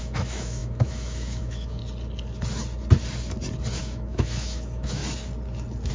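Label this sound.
paintbrush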